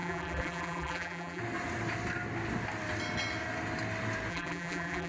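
Sennebogen material handler at work: its diesel engine running steadily with a held hydraulic whine, and wood and scrap debris crunching and cracking in the orange-peel grapple.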